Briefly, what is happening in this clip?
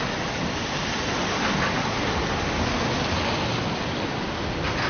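Scania V8 truck on the move: a steady low engine drone under a loud, even rush of road and wind noise.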